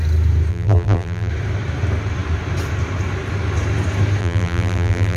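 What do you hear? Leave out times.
Road traffic running steadily.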